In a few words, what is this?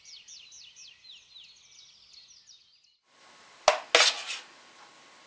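spoon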